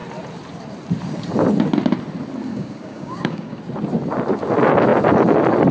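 Fireworks going off: a quick cluster of bangs about two seconds in, a single sharp report past the halfway mark, then a longer, busier spell of noise near the end.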